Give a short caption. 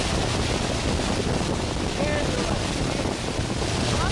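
Ski boat running steadily at towing speed with a low engine hum, water rushing and spraying along the hull and wake, and heavy wind on the microphone.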